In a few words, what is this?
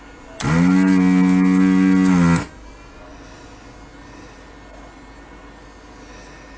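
machine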